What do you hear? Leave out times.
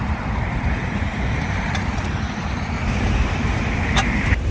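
Steady rumbling noise of riding a bicycle on a paved path: wind on the microphone and tyres on asphalt. A few sharp clicks come through.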